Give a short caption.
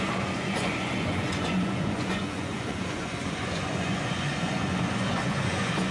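GWR Manor class 4-6-0 steam locomotive passing close by with its train, steam hissing as the engine goes past.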